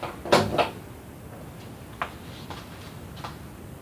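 Sharp CRT television switched on: a sharp click of the power switch about half a second in, with a second short knock right after it as the degaussing coil fires at switch-on. A few faint ticks follow.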